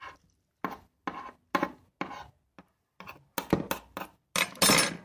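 Wet squelches of glue-and-borax slime being squeezed and kneaded in bare hands: a run of short, sudden squishes about every half second, with a longer, louder wet squish near the end.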